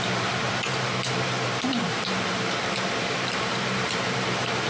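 Sparse, light clicks at irregular intervals as the shell of a boiled balut duck egg is picked off by hand, over a steady low hum.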